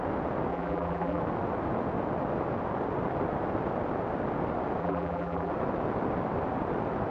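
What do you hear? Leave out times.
Steady soft white noise: an even, muffled hiss with the treble rolled off and no droplets, clicks or tones in it.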